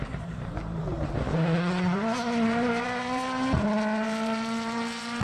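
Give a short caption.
Rally car accelerating hard through the gears.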